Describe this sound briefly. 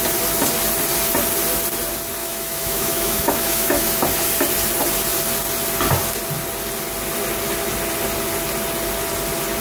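Chopped onions and curry leaves sizzling in oil in a nonstick frying pan while a wooden spatula stirs them.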